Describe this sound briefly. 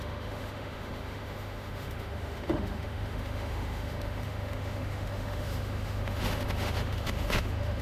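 Shrink-wrap packaging machine and its roller conveyor running with a steady low hum and a faint steady tone.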